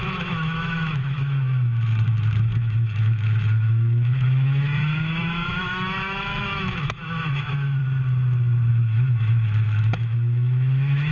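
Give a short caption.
Racing kart engine heard from on board, its pitch climbing under acceleration and dropping off as the kart slows.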